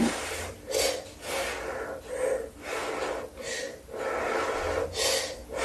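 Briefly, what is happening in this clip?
Instant cup ramen noodles being slurped from chopsticks: a string of faint, short, airy slurps and in-breaths, eight or nine in all.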